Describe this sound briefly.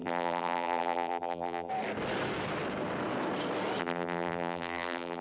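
Air-raid battle sounds: a dense, continuous din of explosions and aircraft, with shouting voices.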